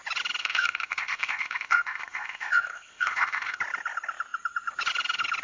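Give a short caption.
Crakes (tikusan, a red-eyed crake), male and female, calling in a lure-call recording: spaced sharp single notes build into long, loud, falling rattling trills.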